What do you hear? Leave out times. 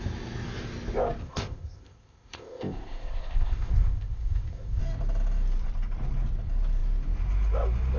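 Work truck's engine and road noise heard from inside the cab while driving.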